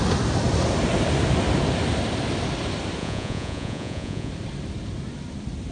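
Ocean surf breaking and washing up on a sandy beach, a dense steady rush that swells at the start, eases slowly and cuts off suddenly near the end.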